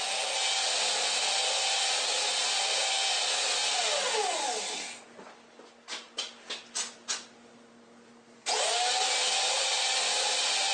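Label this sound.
angle grinder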